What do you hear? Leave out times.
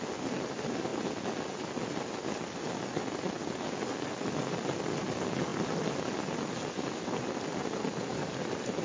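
Heavy rain falling steadily on a window.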